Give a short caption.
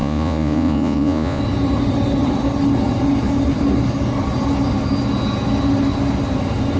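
Interior running noise of a Siemens Desiro City Class 717 electric multiple unit travelling at a steady speed of about 46 mph: a continuous rumble of wheels on rail with a low hum that swells and fades.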